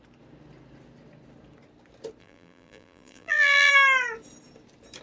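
A cat meows once, about three seconds in: a loud call just under a second long whose pitch slides down at the end.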